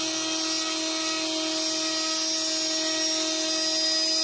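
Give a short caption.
Trim-router spindle on a Shapeoko CNC machine running at a steady high whine while its bit mills a truss rod channel in a wooden guitar neck blank.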